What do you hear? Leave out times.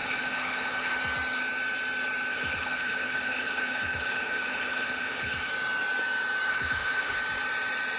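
Heat gun blowing steadily with a high whine while heat-shrink butt connectors on the halo wiring are shrunk.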